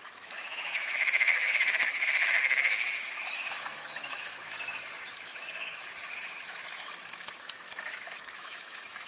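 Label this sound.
frog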